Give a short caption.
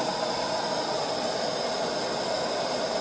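Gas burner of a small melting furnace running flat out, a steady, even rushing noise that does not change.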